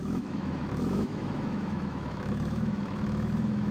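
Deutz air-cooled four-cylinder diesel running steadily, a loud, rapid, even clatter that holds the same pitch throughout.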